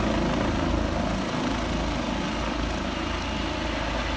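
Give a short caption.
Airbus EC135 rescue helicopter's main rotor and twin turbine engines, lifting off and climbing away; its sound is steady and fades slowly as it moves off.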